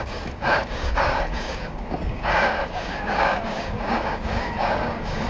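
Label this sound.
breathing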